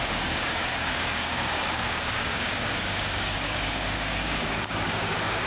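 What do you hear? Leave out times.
Steady city road traffic on a wet road: tyres hissing on wet tarmac, with car and bus engines running underneath.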